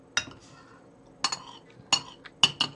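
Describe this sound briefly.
Metal spoon clinking against a ceramic plate while porridge is scooped from it.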